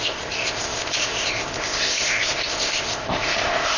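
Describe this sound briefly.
Hands crumbling baked floral foam mixed with cornstarch: a soft, continuous crackling and crunching of small dry crumbs.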